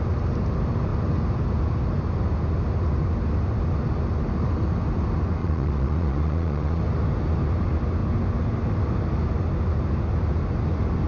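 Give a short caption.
Steady in-flight cabin noise of an Airbus A320 heard from a window seat over the wing: an even, low rumble of engine and airflow with a faint steady hum.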